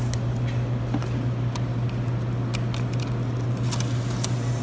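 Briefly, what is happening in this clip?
Vending machine humming steadily.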